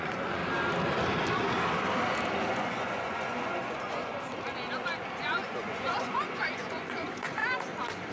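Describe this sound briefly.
Indistinct voices of a group of people talking.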